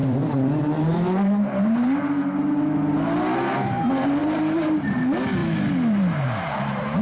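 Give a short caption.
Rally cars' engines revving hard as they pass one after another, the pitch climbing to high revs and dropping sharply at each gear change or lift, again and again.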